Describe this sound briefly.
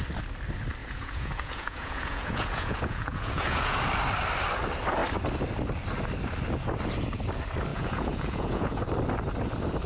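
Wind buffeting the microphone of a mountain biker's camera during a fast trail descent, over a steady low rumble of tyres on dirt and rapid clicks and rattles from the bike bouncing over bumps.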